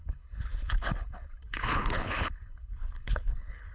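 Lake water sloshing and gurgling around a camera held at the water's surface, with a low rumble throughout and irregular rushes of water noise, the biggest about two seconds in.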